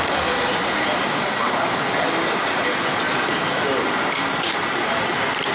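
Steady outdoor background noise with faint, distant voices and a few light clicks.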